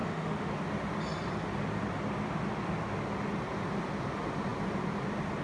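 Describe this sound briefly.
Subway train in an underground station giving a steady, unchanging low hum and rumble.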